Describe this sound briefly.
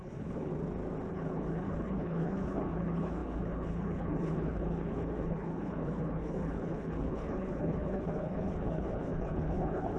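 Kart engine pulling away.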